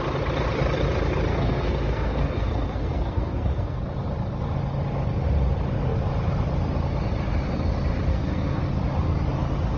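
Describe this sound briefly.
Iveco Stralis 440S50 tractor unit's six-cylinder diesel engine idling steadily.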